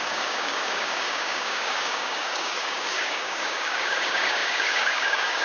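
Sea surf washing steadily against a rocky shore. About halfway through, a faint steady whir joins it, from a spinning reel being wound in.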